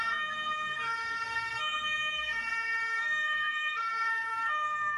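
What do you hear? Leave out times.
Fire brigade equipment van's German two-tone siren (Martinshorn) sounding its alternating high-low tones.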